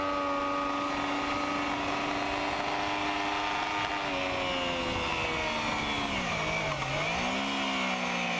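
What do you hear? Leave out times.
Sport motorcycle engine running at speed on a track lap, heard from a camera on the bike.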